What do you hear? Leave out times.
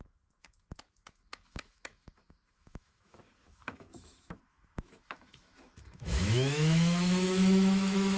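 Scattered light clicks and taps of an electric orbital sander being handled and fitted with its sanding disc.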